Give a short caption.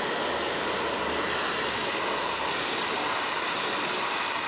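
Oxy-fuel torch flame hissing steadily while a cast-iron part is brazed with a flux-coated bronze rod.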